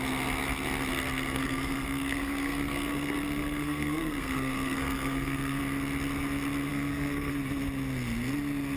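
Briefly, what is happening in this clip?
Small racing motorcycle engine heard onboard, its note held nearly steady under hard riding.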